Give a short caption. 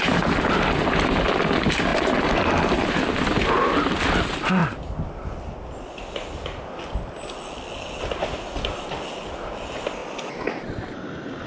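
Mountain bike riding over a leaf-covered dirt trail: a steady noisy rush with scattered knocks.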